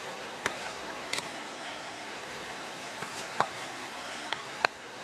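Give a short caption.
Steady rustling hiss of wind in the woodland trees.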